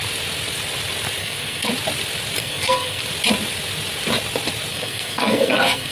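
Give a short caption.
Spiced chicken braise (ayam ungkep) sizzling steadily in a pan.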